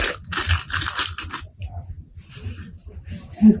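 A small clear plastic bag of furniture-assembly hardware crinkling as it is handled and torn open. There is a run of crackly rustles in the first second and a half, then fainter handling.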